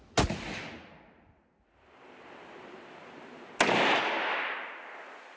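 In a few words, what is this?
rifle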